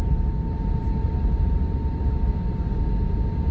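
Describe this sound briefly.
Airbus A320-232 cabin noise while taxiing on a single IAE V2500 engine.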